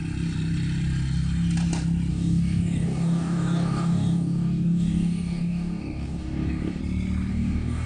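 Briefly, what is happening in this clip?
Motorbike engine running at a steady pitch.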